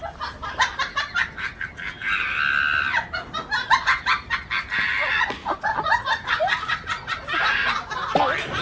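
Chickens clucking and squawking in repeated bursts, over many short knocks and scuffles.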